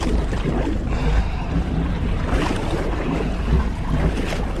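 Wind buffeting the microphone and sea water slapping against a small boat's hull, a steady low rumble with a few brief splashy peaks.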